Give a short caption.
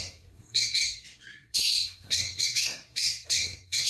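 Rosy-faced (peach-faced) lovebirds calling.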